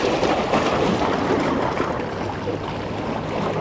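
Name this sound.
wind and waves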